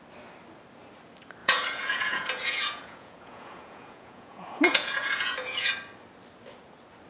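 Metal spoon scraping and clinking against cookware while spreading tomato sauce, in two bursts about three seconds apart, each lasting about a second.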